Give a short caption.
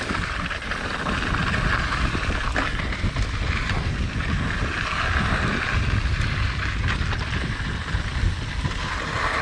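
Mountain bike rolling fast down a dirt singletrack: wind buffeting the microphone over a low tyre rumble, with frequent short knocks and rattles as the bike goes over bumps.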